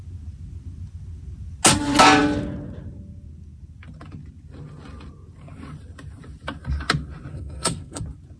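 Benjamin Bulldog .457 big-bore air rifle, fitted with a DonnyFL Emperor moderator, fired once: a sharp report about one and a half seconds in, followed about a third of a second later by a second loud strike that rings briefly. A few light clicks and knocks follow near the end as the rifle is handled.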